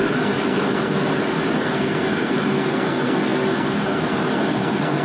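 Kitchen tap running in a steady stream, filling a coffee machine's water tank.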